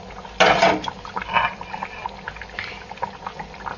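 Catfish curry bubbling at a simmer in an open metal kadai, a faint steady crackle of small pops. One short, loud noise stands out about half a second in, with a fainter one about a second later.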